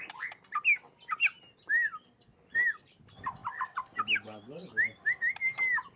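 Young wild-caught white-rumped shama (murai batu) singing: a varied run of clear whistled notes, several arching up and down in pitch, broken by quick bursts of short chattering notes. A brief lower, rougher sound comes about two-thirds of the way through.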